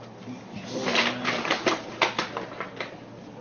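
Distant voices calling out on a baseball field, with a quick run of sharp snaps starting about half a second in and lasting about two seconds.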